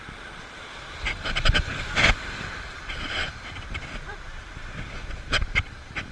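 Round raft of a river rapids ride riding through its water channel: rushing, splashing water with wind on the microphone, broken by scattered short knocks and splashes.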